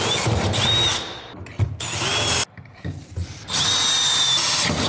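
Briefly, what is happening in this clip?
Cordless drill boring up through the sheet metal of a car's floor tunnel, run in four bursts with short pauses between them. The motor's whine rises and drops as the trigger is squeezed and let go.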